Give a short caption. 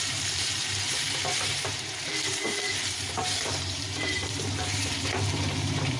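Boiled potatoes frying in oil in a stainless steel kadhai for samosa filling, sizzling steadily while a wooden spatula stirs and breaks them up. The spatula scrapes and knocks against the pan again and again.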